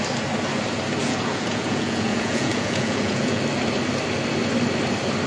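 A pot of canned beans in tomato sauce simmering on the hob, bubbling steadily.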